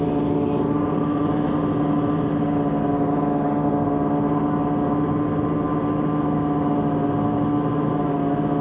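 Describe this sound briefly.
Racing motorcycle engine running at a constant speed: a loud, even drone whose pitch does not change.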